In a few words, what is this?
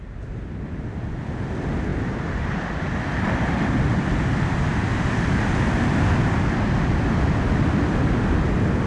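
sea waves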